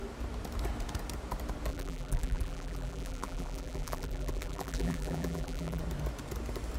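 Typing on a computer keyboard: a quick, irregular run of key clicks as a line of text is entered.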